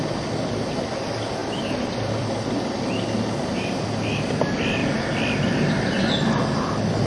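Outdoor background hiss with a low hum that comes and goes. From about one and a half seconds in until near the end, a small bird gives a run of short, high chirps.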